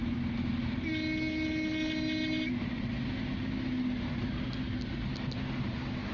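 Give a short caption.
Heavy rain on a moving car, heard from inside the cabin over a steady low drone from the car.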